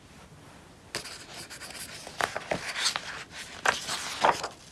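A picture book's paper page being handled and turned by hand: faint rustling and sliding scrapes with small crackles, starting about a second in.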